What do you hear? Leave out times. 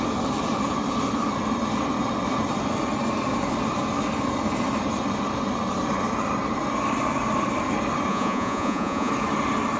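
Propane roofing torch burning steadily and loudly as its flame is played over icy concrete and pavers.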